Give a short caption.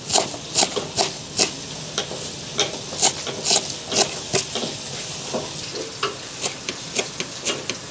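Kitchen knife chopping fresh herbs on a wooden cutting board.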